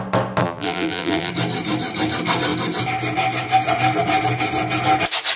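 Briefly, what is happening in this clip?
Fine-toothed hacksaw rasping back and forth in quick, even strokes, cutting off the protruding metal pins that hold a new beech-wood screwdriver handle. Later comes a stretch of hammer strikes peening the pins over.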